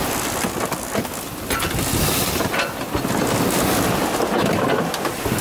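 Wind and water rushing past an Albin Vega 27 sailboat beating to windward under working jib: a steady noisy rush that swells and eases, with a few short splashes or knocks.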